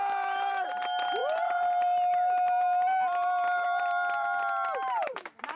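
Spectators cheering a goal: several voices screaming in long, high held shouts that overlap, one drawn-out yell standing out above the rest, all trailing off near the end.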